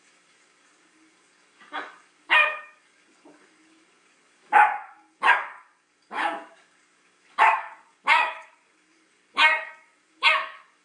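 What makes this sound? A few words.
dog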